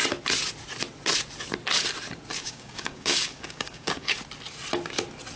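A tarot deck being shuffled by hand: a run of short, papery card snaps, about two or three a second.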